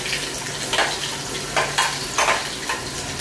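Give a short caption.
Sliced onions and garlic sizzling as they drop into hot oil in a stainless steel wok, a steady frying hiss, with about a dozen short clinks and scrapes of the spoon against the dish and wok as they are pushed in.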